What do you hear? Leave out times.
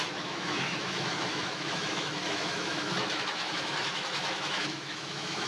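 Electric motor of a hopper-fed grater machine for detergent powder running steadily, with a constant hum.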